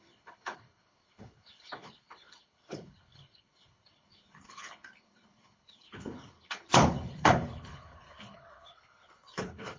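Scattered knocks and rustles of work in a hay barn, with two louder thumps about six and a half seconds in, and birds chirping.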